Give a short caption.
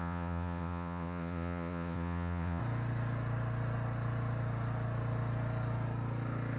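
The 13-horsepower engine of a high-pressure sewer jetter running steadily under load, with a low, even hum.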